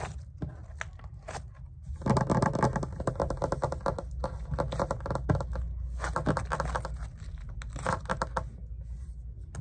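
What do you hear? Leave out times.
Glossy yellow slime being squeezed, folded and stretched by hand: sticky crackles, clicks and small pops as it is worked.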